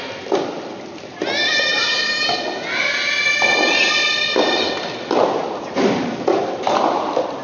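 Two drawn-out, high-pitched shouts of encouragement in a large reverberant hall, each held for one to two seconds. Scattered sharp thuds of a soft tennis ball bouncing on the wooden court floor.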